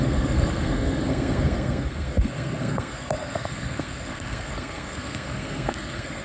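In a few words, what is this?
background noise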